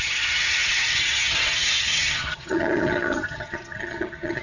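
Handheld shower spray at a salon backwash basin running water over hair: a steady hiss that stops about two and a half seconds in. After it a steady held tone of several pitches sounds.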